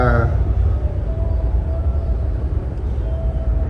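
A man's drawn-out vowel for about half a second at the start, then a low steady background rumble with a faint hum that comes and goes.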